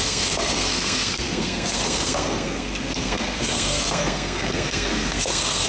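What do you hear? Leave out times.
Automatic rotary ice-cream cup filling machine running: a steady mechanical clatter.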